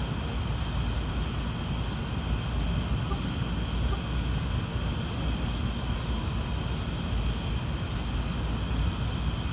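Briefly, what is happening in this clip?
Crickets chirping in a steady, dense chorus, a high-pitched pulsing that repeats evenly without a break.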